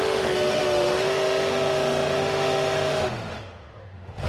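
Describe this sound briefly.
Small-block V8 engine of a modified pulling tractor running hard under load as it drags a weight-transfer sled.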